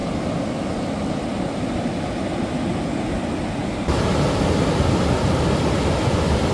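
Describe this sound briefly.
Mountain stream water rushing over rock cascades and churning into a pool as a steady, even rush of whitewater.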